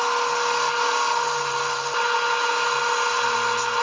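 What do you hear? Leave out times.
Wood lathe running with a steady motor whine while a hand-held turning tool cuts a spinning cedar and blue epoxy pen blank, giving a continuous scraping of wood and epoxy being shaved away.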